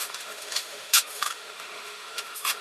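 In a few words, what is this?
wood and clamps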